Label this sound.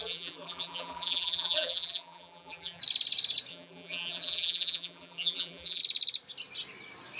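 warbler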